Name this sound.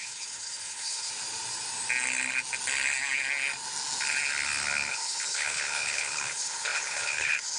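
pencil grinder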